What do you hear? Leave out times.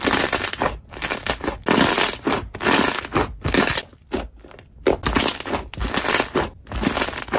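Pink slime dotted with small beads, pressed and squished by hand, giving a rapid run of crunchy crackles and pops.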